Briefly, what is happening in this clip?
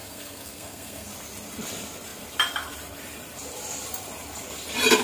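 Steel spoon clattering and scraping against a stainless-steel pot of vermicelli boiling in water as it is stirred.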